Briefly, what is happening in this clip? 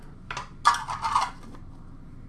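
Hands opening and handling a cardboard trading-card box and the small boxes and cases inside, with cardboard rustling and scattered sharp clicks and clacks as pieces are set down on a glass counter.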